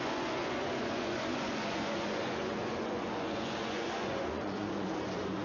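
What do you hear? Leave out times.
A field of modified stock car engines running together at racing speed on a dirt oval. Several engines overlap in a steady, loud drone, their pitches drifting slightly up and down as the cars go through the turns.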